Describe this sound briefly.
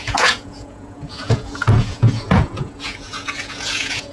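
Page of a large hardbound book being turned by hand.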